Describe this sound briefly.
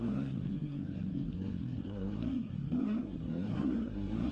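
2013 KTM 250 XC-F's four-stroke single-cylinder dirt bike engine revving up and down continuously as the bike is ridden hard on a motocross track, with frequent clatter and knocks from the bike over the terrain.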